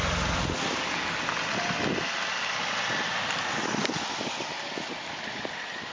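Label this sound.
car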